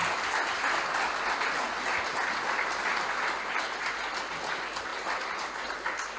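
Audience applauding, a steady dense clapping that begins to taper off near the end.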